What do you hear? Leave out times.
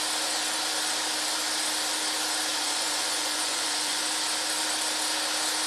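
Home-movie film projector running: a steady motor whir with a constant hum that does not change.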